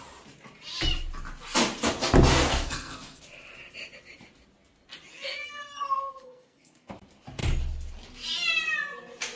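Defensive mother cat warning off a dog: a few loud harsh hisses, then two drawn-out yowls that fall in pitch.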